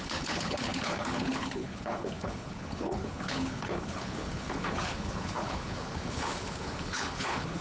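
Okra being stirred into a pot of curry sauce: a spoon clinking and scraping against the pan in irregular strokes, over a steady sizzle and a low hum.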